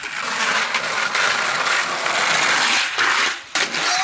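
Skateboard wheels rolling over rough, gritty asphalt, a continuous loud grinding roll. There are a few sharp clacks, several of them close together in the last second.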